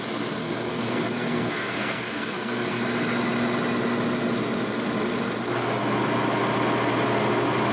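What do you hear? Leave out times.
Stationary sander running with the sawn end of an aluminum round bar pressed against the abrasive to square it: a steady motor hum under a loud, hissing grind.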